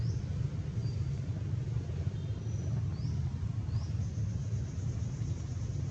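Outdoor ambience: a steady low rumble, with a few short high chirps that rise in pitch and a thin high whine that comes in about halfway through.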